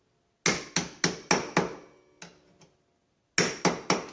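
Hammer tapping a long steel punch against the rear drum-brake assembly of a Yamaha Bruin 350 ATV: metal-on-metal strikes with a short ring. There is a quick run of about five blows, a pause with a couple of light knocks, then about four more near the end.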